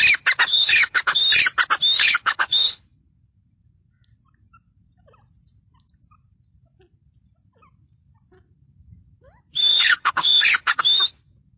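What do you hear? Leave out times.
Grey francolin calling.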